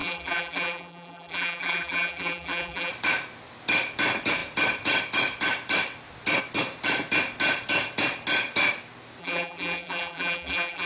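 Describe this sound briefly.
A hand hammer strikes the hot rim of a bell forged from a steel cylinder tank over the anvil horn, flaring the rim outward.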